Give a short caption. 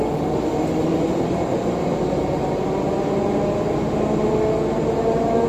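Cabin sound of a 2014 NovaBus LFS hybrid-electric bus, with its Cummins ISL9 diesel and Allison EP40 hybrid drive, in motion.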